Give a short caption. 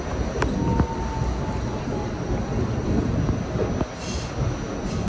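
R68/R68A subway train running with a steady low rumble of wheels on rail.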